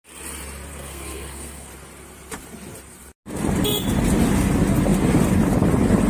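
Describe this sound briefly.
Auto-rickshaw engine and road noise heard from the passenger seat while riding.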